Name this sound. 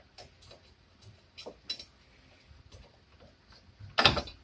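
brake caliper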